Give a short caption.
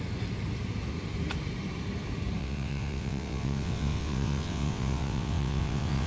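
Road traffic on a town street.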